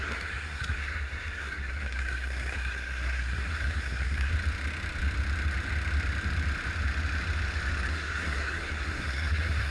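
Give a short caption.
Go-kart engine running on track, heard on board over a heavy low rumble.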